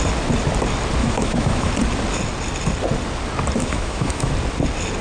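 Computer keyboard typing: faint, quick, irregular key clicks.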